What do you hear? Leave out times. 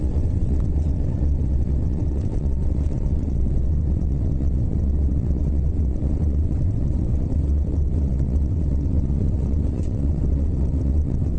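Airliner jet engines heard from inside the cabin.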